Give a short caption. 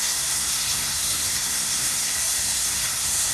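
Stationary K-class steam locomotive K 153 letting off steam: a steady hiss with no chuffing.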